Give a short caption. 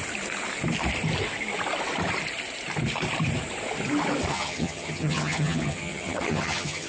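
Rowing boat under way.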